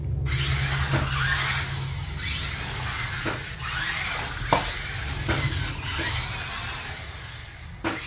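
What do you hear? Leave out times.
Double E 1/18 RC monster truck's dual small electric motors and gears whirring as it drives about on a hard floor, surging up and down with the throttle, with a few sharp knocks.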